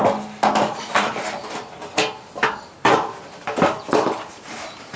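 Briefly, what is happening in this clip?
Curved bullnose corrugated-iron verandah sheet being lifted and shifted into place, clanking and rattling in a run of irregular metallic knocks, some of them ringing briefly.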